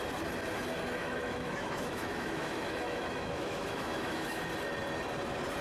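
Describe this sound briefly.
Empty coal cars of a Union Pacific coal train rolling past close by: a loud, steady rumble and rattle of wheels on rail, with faint thin ringing tones over it.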